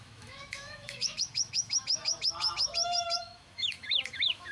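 White-rumped shama singing: a fast run of about twenty repeated high notes, roughly nine a second, then a few looping whistled phrases near the end.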